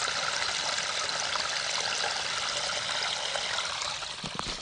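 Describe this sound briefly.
Snowmelt runoff running steadily into a buried drainage pipe, which is taking in a lot of water.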